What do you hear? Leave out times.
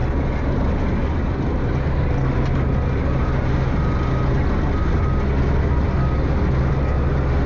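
Excavator's diesel engine running steadily under load as it packs backfill dirt with a compaction wheel.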